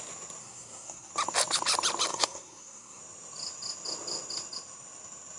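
A steady high chorus of night insects, with a burst of rustling and crackling in dry leaves about a second in, and a quick run of six short high chirps a little past the middle.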